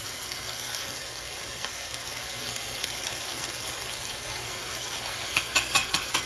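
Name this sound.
spice grinder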